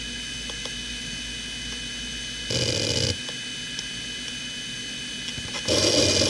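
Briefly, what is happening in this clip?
Toshiba MK1401GRRB 15,000 rpm 2.5-inch SAS hard drive: its spindle spins with a steady high whine and fixed tones.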